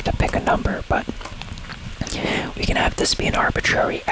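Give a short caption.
Whispered speech.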